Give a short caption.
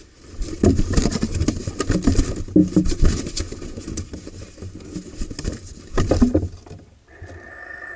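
A kestrel and a barn owl fighting inside a wooden nest box: wings beating and bodies scuffling and thumping against the nest litter and box walls, in two long bouts with a short lull between them.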